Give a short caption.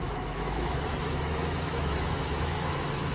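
Heavy diesel earthmoving machinery running, a steady low engine drone.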